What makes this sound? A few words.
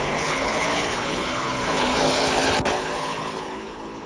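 race car engines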